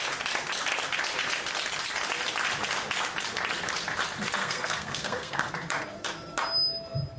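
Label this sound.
applause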